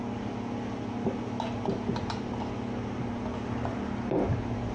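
Hoppe's No. 9 solvent bottle and small rifle parts handled on a plywood workbench: a few light clicks about one and a half seconds in, then one sharper knock near the end, over a faint steady hum.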